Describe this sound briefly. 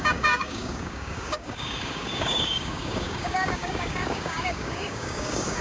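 Road traffic heard from a moving two-wheeler, with a steady low rumble of wind and engine.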